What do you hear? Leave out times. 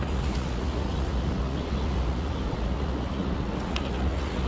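Outdoor street noise: wind rushing on the microphone over a steady rumble of road traffic.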